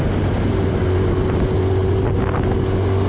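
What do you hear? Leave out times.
Kawasaki Ninja ZX-10R inline-four engine running at a steady cruise while riding, with wind rushing over the microphone.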